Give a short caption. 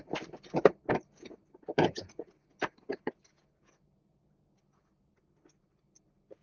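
Hands handling the plastic housing and wiring of an opened Neakasa M1 litter box while a sensor cable is threaded and tucked in.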